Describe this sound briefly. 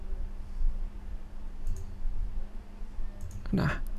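Computer mouse clicking several times over a low, steady hum.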